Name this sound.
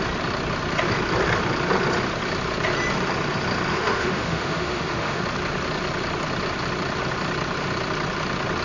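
tow truck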